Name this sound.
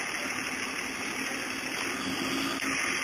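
truck engine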